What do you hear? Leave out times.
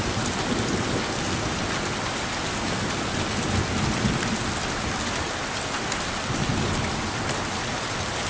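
Steady rain, an even hiss, with a few soft low rumbles here and there.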